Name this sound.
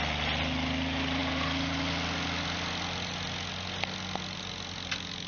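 tractor engine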